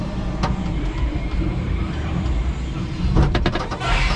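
A 5-ton electric forklift driving with a loaded pallet on its forks: a steady low hum and rumble from the truck, with sharp clicks and rattles from the mast and load a little after three seconds, and a rushing hiss near the end.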